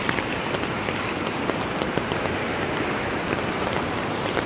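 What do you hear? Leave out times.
Fast-flowing brown floodwater rushing past with rain falling: a steady rushing hiss with scattered small taps.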